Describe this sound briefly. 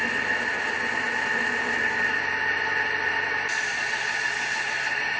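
Homemade lathe running on its new spindle on tapered roller bearings, with a steady whine from its drive.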